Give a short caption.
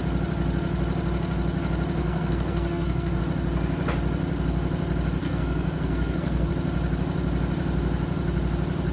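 Portable band sawmill running: a steady engine drone with a low, even pulse as the band blade saws through a hemlock cant.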